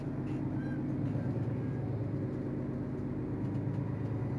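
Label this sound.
bus engine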